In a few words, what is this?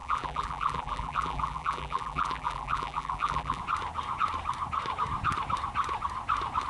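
jump rope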